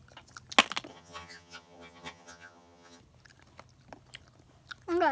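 Small clear plastic candy cups being handled and squeezed close to the microphone: scattered light clicks and crackles, with one sharper, louder click about half a second in.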